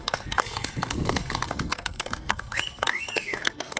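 A small group clapping, with many quick irregular claps. About three seconds in there is one short high whoop that rises and falls.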